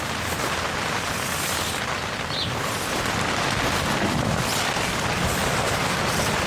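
Rain and wind on the tent and the tarps overhead, a steady patter and rush, with one louder buffet of wind about four and a half seconds in.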